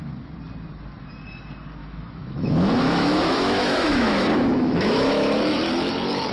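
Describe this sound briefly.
Jeep Grand Cherokee SRT8's V8 rumbling as it moves off slowly.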